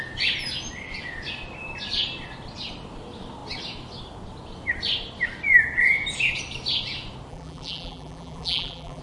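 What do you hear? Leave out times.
Small songbirds chirping.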